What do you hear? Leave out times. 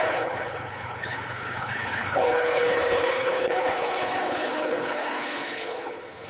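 Diesel freight locomotive's multi-note air horn sounding a long chord over the low rumble of the engines.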